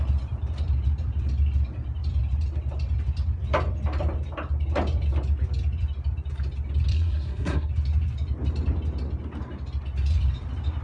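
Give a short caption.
1933 Ford side-valve V8 idling steadily while driving a Garwood power-take-off winch, with irregular clicks and knocks from the winch gears and ratchet as it works the cable.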